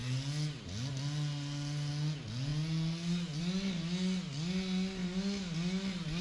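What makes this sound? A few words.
chainsaw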